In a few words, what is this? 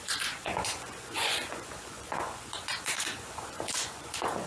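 high heels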